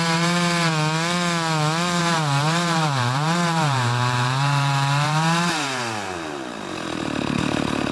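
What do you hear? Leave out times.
Two-stroke chainsaw running at high revs while ripping a log lengthwise into planks.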